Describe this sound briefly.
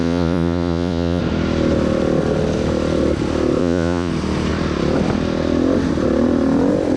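Dirt bike engine carried under the rider, revving up and down with the throttle as it is ridden over rough ground.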